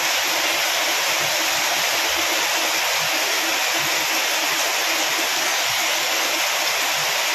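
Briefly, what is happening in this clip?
Heavy tropical rain pouring steadily onto broad banana leaves and dense foliage: a constant, even hiss of downpour.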